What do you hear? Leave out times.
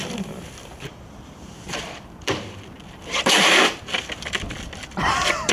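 Snowboard knocking and scraping on a bare concrete ledge: several sharp knocks.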